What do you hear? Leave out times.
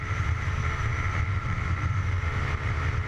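Honda CRF70's small single-cylinder four-stroke engine running on the road at a steady speed, with heavy wind rumble on the microphone.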